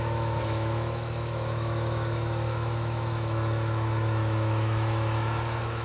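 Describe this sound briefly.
Timberjack skidder's diesel engine running steadily, its engine speed rising and easing slightly.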